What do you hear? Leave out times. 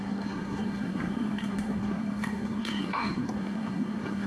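Close-miked mouth sounds of a person eating rice and spicy squid by hand.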